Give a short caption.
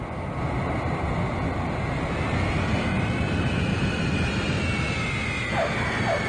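Jet aircraft flying over.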